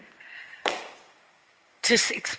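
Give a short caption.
A woman's pause in speaking, close on a headset microphone.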